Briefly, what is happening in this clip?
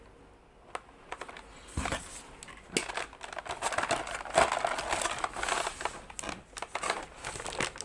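Clear plastic blister tray crinkling and crackling as it is handled and flexed while a toy robot figure is worked out of it, in three bouts with quieter pauses between.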